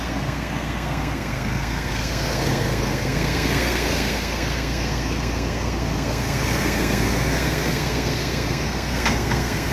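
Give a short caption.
Surf breaking with wind buffeting the microphone.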